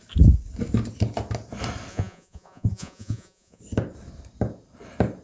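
Short, irregular knocks, scuffs and clicks of a Harley Shovelhead front brake master cylinder's lever being pressed into its cast housing against the return spring to line up the pivot hole, with breaths of effort.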